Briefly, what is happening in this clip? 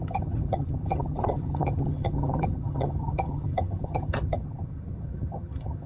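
Car cabin road and tyre rumble while driving.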